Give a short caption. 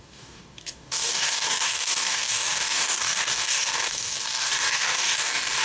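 A kitchen knife chopping on a wooden cutting board.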